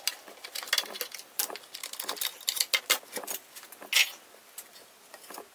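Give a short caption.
Steel bar clamps being loosened and taken off one after another, with irregular metal clicks and clatter as they are dropped into a pile.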